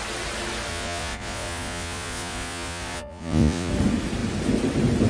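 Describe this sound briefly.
Heavy downpour hissing steadily, with two rolls of thunder rumbling low.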